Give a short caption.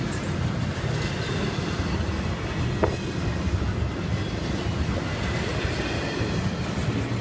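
Norfolk Southern double-stack intermodal freight cars rolling past close by: a steady rumble and rattle of steel wheels on rail with clickety-clack over the rail joints.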